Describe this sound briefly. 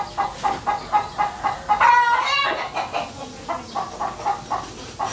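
Chickens clucking in long runs of rapid calls, with a rooster crowing now and then.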